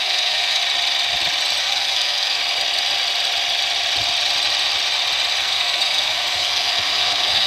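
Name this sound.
RC car motor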